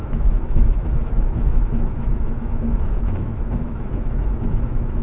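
Steady low rumble of road and engine noise from a car cruising on a highway, picked up by a dash cam inside the cabin, with a faint steady hum.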